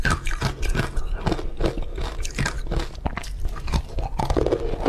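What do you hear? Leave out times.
Powdery ice dusted with matcha powder being bitten and chewed: a continuous run of crisp crunches.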